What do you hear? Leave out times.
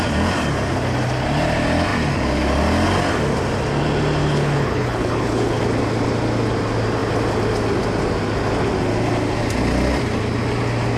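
Yamaha Raptor 700R SE ATV's single-cylinder four-stroke engine running under way, its pitch rising and falling with the throttle.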